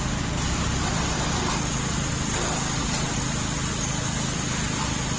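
Steady mechanical running noise with a strong low rumble and an even hiss above it, from the machinery of a wood charcoal carbonization plant.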